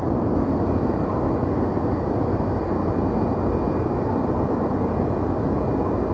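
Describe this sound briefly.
Downtown city ambience: a steady low rumble of distant traffic with a faint constant hum running through it.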